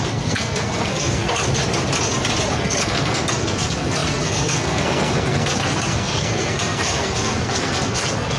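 Steady din of a pinball hall: a low rumble with many short clicks and knocks from pinball machines throughout, and a faint murmur of voices.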